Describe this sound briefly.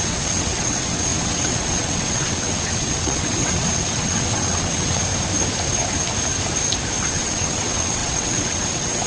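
Raccoon feeding on apple pieces.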